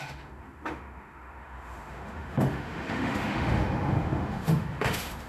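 Clanks and thumps of a man climbing down out of a steel pickup truck bed. There is one sharp metal knock about two and a half seconds in, then a couple of seconds of rumbling, and two more knocks near the end.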